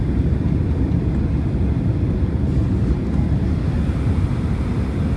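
Steady low rumble inside the passenger cabin of a jet airliner, the even drone of the engines and cabin noise.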